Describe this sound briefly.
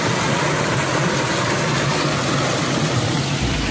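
Small waterfall running over rocks into a pool: a steady rushing of water. The stream is running low in a dry spell.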